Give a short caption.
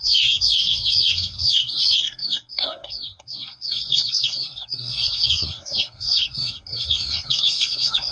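A brood of young chicks peeping continuously.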